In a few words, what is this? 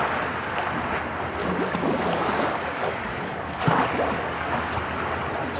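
water waves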